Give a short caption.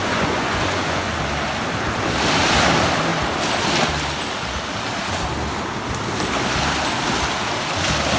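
Small sea waves breaking and washing over a pebble beach.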